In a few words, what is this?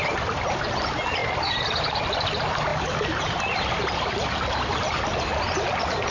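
stream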